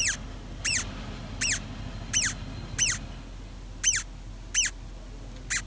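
A Rhodinia fugax (ustabiga) larva squeaking inside its cocoon: nine short, high squeaks, each falling in pitch, coming a little less than one a second at uneven intervals. Each squeak is not a voice but air forced out through a pair of spiracles on the first abdominal segment, a defensive threat given when the cocoon is jostled.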